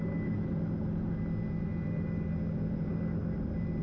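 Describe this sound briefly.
Helicopter engine and rotor running steadily as it sets down and sits on the helipad.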